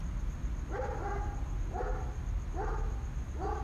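A dog barking over and over, about once a second, with four short barks in a row.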